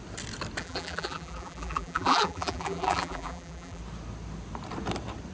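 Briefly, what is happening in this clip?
A zippered watermelon-shaped case being handled and unzipped: a few sharp clicks and short rasps of the zipper, with quiet rustling between.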